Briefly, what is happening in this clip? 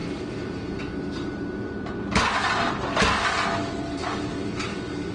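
Blacksmith's mechanical power hammer.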